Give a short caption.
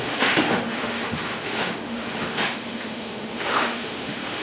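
Blue shop paper towels wiping and rubbing across the sanded, cured epoxy countertop surface, in a series of irregular swishes.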